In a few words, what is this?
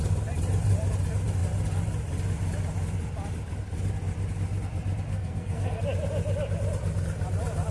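car engine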